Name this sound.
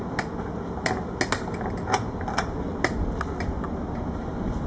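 clicks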